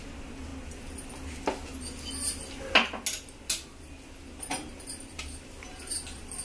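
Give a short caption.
Cumin seeds crackling in a little hot ghee in an aluminium pressure cooker.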